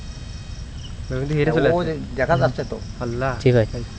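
Crickets chirping steadily in a night-time bamboo grove, with a man's voice speaking briefly over them from about one and a half seconds in.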